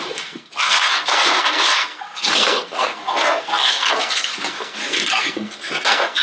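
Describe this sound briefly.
Orange 260 latex modelling balloon squeaking and rubbing under the hands as it is twisted into small flower-petal bubbles: many short, irregular squeaks in quick succession.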